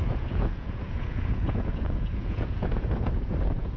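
Heavy wind buffeting on the microphone of a camera carried by a rider on a moving electric mountain bike: a loud, steady, low rumble.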